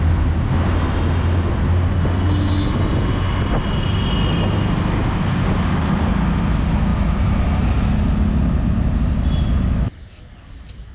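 A motor vehicle engine running close by amid street traffic, a loud, steady low hum. It cuts off suddenly about nine and a half seconds in, leaving quieter street sound.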